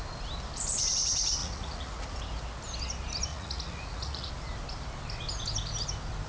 09:29 Berlin Buch, Lietzengraben - wetland ambience. Bird pulling fake fur from the microphone's wind protection.
Deutschland, 16 April 2022